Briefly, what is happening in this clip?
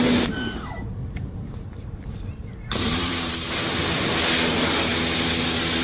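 Michelin MPX 14E 1400 W electric pressure washer.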